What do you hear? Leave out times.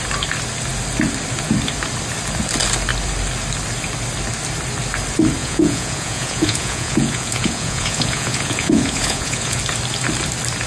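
Hot oil sizzling and crackling steadily as beef pastels deep-fry in a pan.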